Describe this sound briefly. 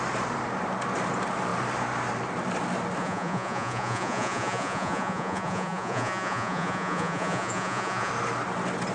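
2002 MAN 12.223 bus's six-cylinder diesel engine running steadily at a cruise, heard from the driver's seat over a constant hiss of road and tyre noise.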